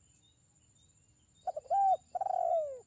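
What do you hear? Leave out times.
Spotted dove cooing: phrases of three or four falling coos.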